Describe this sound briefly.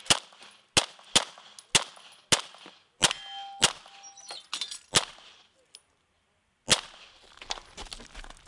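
Strings of rapid pistol shots from a CZ Shadow 2, fired in quick pairs and bursts, with steel targets clanging and ringing as they are hit.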